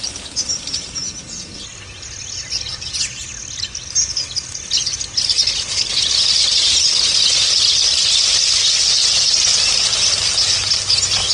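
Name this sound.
swallow flock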